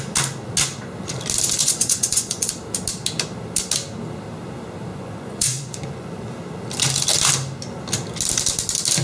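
The exposed printing mechanism of a 1949 R.C. Allen Model 75 mechanical adding machine, worked by hand: its spring-loaded number-stamp bars and pawls make metallic clicks and clacks. There are single clicks at first, then several short runs of rapid clattering.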